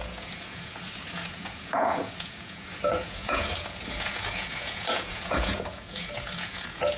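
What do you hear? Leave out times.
Chopped potato and cauliflower pieces dropped into an amber glass pot, knocking and clinking against the glass with short ringing tones. A steady sizzle comes from the hot pot underneath.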